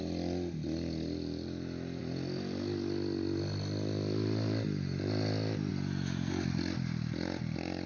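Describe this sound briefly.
Honda TRX90EX youth ATV's small single-cylinder four-stroke engine running, its pitch rising and falling again and again as the throttle is opened and closed.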